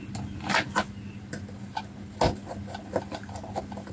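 A few faint, scattered clicks and taps from a wire being fitted into the screw terminal of a W1209 thermostat relay board and a small screwdriver being set to it; the sharpest click comes about halfway through.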